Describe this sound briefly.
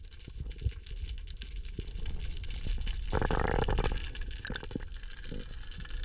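Underwater sound from a diver's camera: water rushing and bubbling around the housing.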